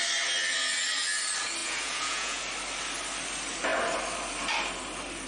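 Angle grinder cutting through 60x40 mm, 2 mm-wall steel box tubing, a steady high hiss that ends about one and a half seconds in. Sharp metal knocks follow, about three and a half seconds in and again near the end.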